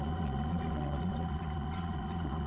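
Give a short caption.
Miniature LG front-loading demo washing machine running its rinse-spray cycle: a small motor's steady hum and whine as the drum turns, with water spraying inside.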